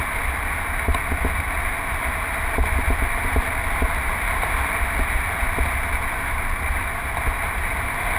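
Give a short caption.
Wind buffeting the microphone of a handlebar-mounted action camera on a moving road bike, a steady low rumble with tyre and road noise and a few small knocks from bumps in the path.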